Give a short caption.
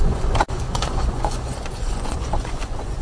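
Car driving over a rutted dirt forest track, heard from inside the cabin: a steady low engine and road rumble with scattered small knocks and rattles from the bumps.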